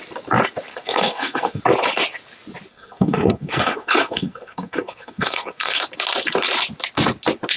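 Crinkling of torn wrapping and handling of a cardboard trading-card box: a run of short, irregular crackles and rustles.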